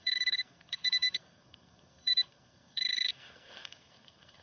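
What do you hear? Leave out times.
Metal-detecting pinpointer (White's Bullseye TRX) sounding on a buried target.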